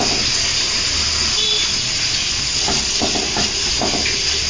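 Metal spoon stirring and scraping dry-roasting spice masala in a small pan, in short strokes that bunch together in the second half, over a steady hiss.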